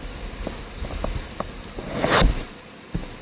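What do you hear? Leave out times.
Hard plastic parts of a Takara Tomy Masterpiece Star Saber transforming toy clicking and tapping as they are handled and moved into place.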